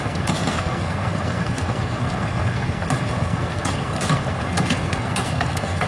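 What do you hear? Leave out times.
A slotted metal spoon stirring stew in a stainless steel pot, clinking and scraping against the pot.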